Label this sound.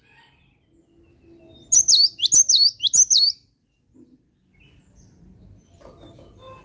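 tit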